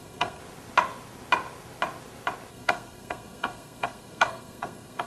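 A steady run of sharp ticks, about two a second and gradually quickening, like a clock or a tapping on the table.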